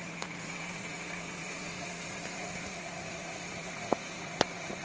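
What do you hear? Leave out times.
Steady hum of an old water pump with water showering into an aquarium from a makeshift outlet that keeps the fish oxygenated, the falling water making a continuous splashing hiss.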